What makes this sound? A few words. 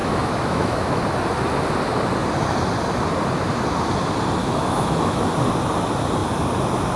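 rushing water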